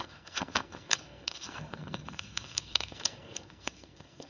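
Thin clear plastic card sleeve crinkling as a trading card is slid into it: a quiet run of small rustles and clicks.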